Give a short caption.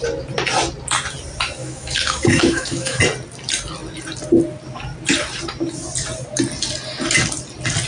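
Wet, squelching sounds of fingers mashing and mixing rice with fish curry on a stainless-steel plate, a run of small irregular clicks and scrapes with two louder knocks against the plate. A faint steady hum of a table fan lies underneath.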